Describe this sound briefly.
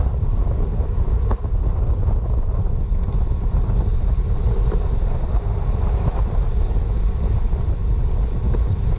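Wind buffeting the microphone of a bicycle-mounted action camera during a road race at speed: a heavy, steady low rumble.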